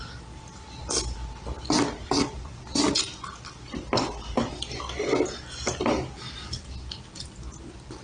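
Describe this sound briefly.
Metal spoon and fork scraping and chopping at rice and potato against the table surface.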